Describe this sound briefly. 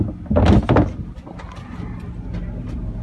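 Knocks and thuds of someone climbing a sailboat's companionway into the cockpit.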